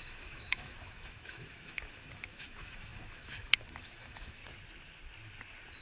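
Choppy sea washing against a small aluminium boat, with a low rumble of wind and water and a few sharp clicks, the loudest about three and a half seconds in.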